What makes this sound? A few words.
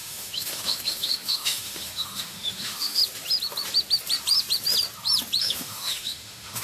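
chick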